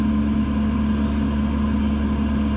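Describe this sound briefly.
Single-engine light airplane's piston engine and propeller droning steadily in cruise, heard inside the cockpit.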